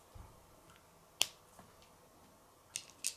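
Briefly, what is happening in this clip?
K'nex plastic rods and connectors being handled and snapped together: a scattering of small sharp plastic clicks.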